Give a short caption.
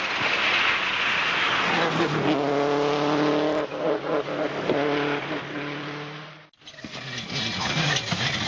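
Three World Rally Cars, turbocharged four-cylinder engines, in three separate cuts: each revs hard through a corner with the pitch dropping on the brakes and climbing again through the gears.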